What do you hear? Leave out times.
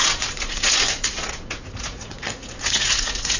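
Foil wrappers of Panini Optic basketball card packs being torn open and crinkled by gloved hands.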